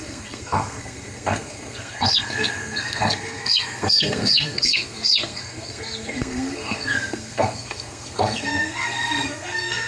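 Day-old Rhode Island Red chick peeping in short, high calls while held in the hand, with a quick run of about five loud peeps near the middle. A rooster crows in the background, once early on and again near the end.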